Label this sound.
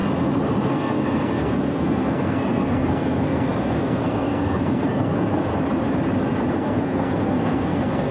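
freight train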